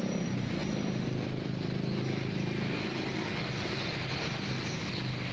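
A motor vehicle engine running steadily close by, with road traffic around it.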